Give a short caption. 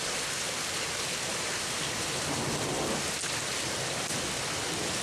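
Steady rain from a squall-line thunderstorm, with scattered sharp drop ticks.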